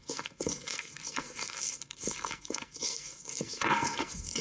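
Chopsticks stirring cornmeal freshly scalded with boiling water in a stainless steel bowl: irregular scraping and crumbly rustling as the wet clumps are worked. A little under four seconds in, one sharper clack rings briefly.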